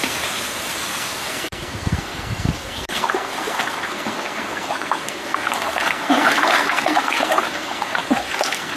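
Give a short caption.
Water splashing and sloshing irregularly as a person wades through river water and reaches into it.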